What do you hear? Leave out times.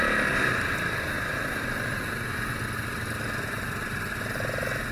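ATV engine running at low speed on a gravel road, with tyre and road noise.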